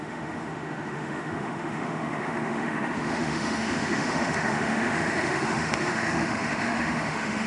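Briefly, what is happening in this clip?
225 hp Mercury OptiMax outboard, a two-stroke direct-injection V6, running at low speed on a Mako 221 center console.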